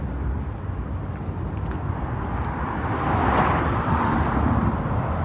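A passing vehicle's noise swells to a peak about halfway through and then fades, over a steady low rumble of outdoor background noise. There are a couple of light clicks.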